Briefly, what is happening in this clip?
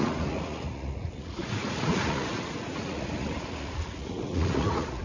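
Wind buffeting the microphone over small waves lapping in shallow sea water, swelling and easing in gusts.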